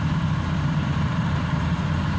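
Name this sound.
combine harvester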